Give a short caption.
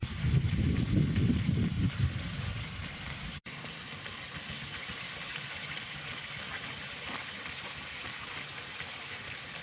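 Fish steaks frying in hot oil in a wok.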